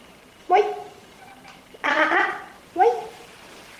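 Siberian cat meowing: about four short, rising meows, the loudest a pair about two seconds in.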